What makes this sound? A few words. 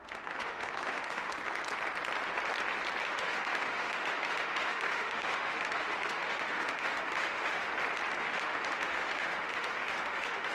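applause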